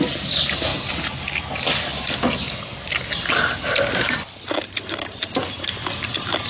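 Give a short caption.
Chewing and lip-smacking of people eating pork ribs with their hands, a steady run of short mouth clicks and smacks.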